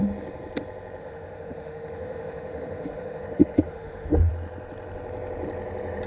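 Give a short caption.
Underwater ambience with the steady hum of a boat's engine carried through the water.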